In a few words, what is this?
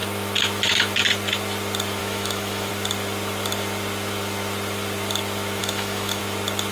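computer keyboard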